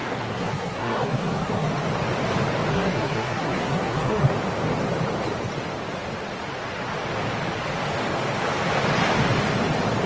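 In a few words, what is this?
ocean waves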